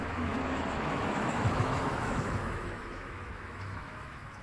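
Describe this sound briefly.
A car drives past.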